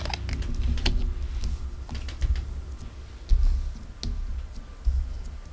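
Tarot cards being handled and laid down on a cloth-covered table: scattered light clicks and taps, with a few soft low thumps.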